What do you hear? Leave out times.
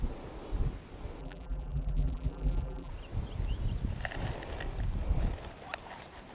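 Wind buffeting the microphone.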